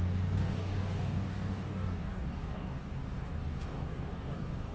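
Steady engine and road rumble of a moving car, heard from inside its cabin, with a low drone for the first two seconds or so.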